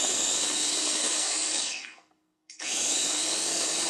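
Electric mini food chopper whipping butter in two pulses. The motor spins up with a rising whine, runs steadily for about two and a half seconds and winds down. It starts again about two and a half seconds in. The butter is still chunky and is being given more whipping.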